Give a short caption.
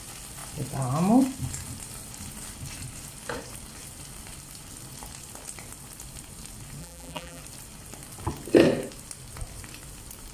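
Minced meat with tomato paste sizzling in a non-stick frying pan while it is stirred with a wooden spatula, a steady frying hiss with a few short louder scrapes and knocks of the spatula against the pan.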